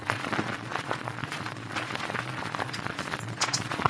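Vinyl record crackle from a static sample: a dense run of irregular clicks and pops, all over the place in pitch, over a faint hiss and a steady low hum.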